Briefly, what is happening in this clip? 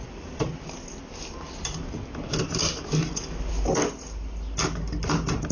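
Irregular clicks, taps and light clatter of small hard parts and hand tools being handled on a tabletop: screwdriver bits in their holder and a screwdriver knocking against parts.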